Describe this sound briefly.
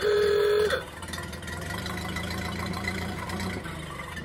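An old car's engine running.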